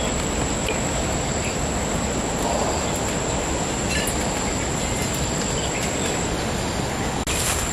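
Steady, high-pitched insect drone over quiet outdoor ambience, with a single faint click about half a second in.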